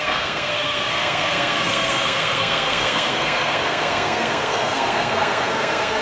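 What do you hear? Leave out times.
Berlin S-Bahn class 480 electric train approaching and braking into the station.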